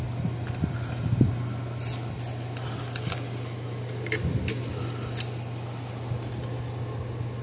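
Small clicks and taps from handling a solder spool and a circuit board on a workbench, over a steady low hum.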